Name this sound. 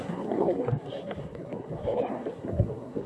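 canoe paddling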